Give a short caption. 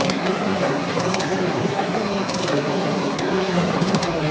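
Workshop noise on an engine assembly line.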